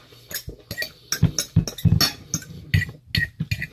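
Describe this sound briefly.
Close-up eating sounds: a metal fork clinking and scraping against a ceramic bowl in irregular clicks, mixed with chewing and mouth noises.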